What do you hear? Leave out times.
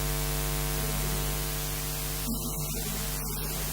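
Steady electrical mains hum running through the recording.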